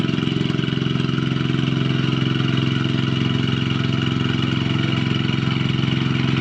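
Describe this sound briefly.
Kubota walking tractor's single-cylinder diesel engine running steadily as it plows a flooded rice paddy, its note shifting a few times under changing load. It grows louder as the tractor comes closer.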